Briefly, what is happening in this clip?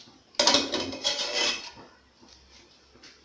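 Metal slotted spatula scraping and stirring chicken and chopped tomatoes in an aluminium pressure-cooker pot.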